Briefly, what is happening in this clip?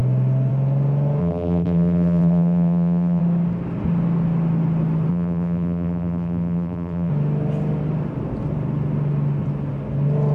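Nissan 370Z's 3.7-litre VQ37VHR V6 engine and exhaust under way.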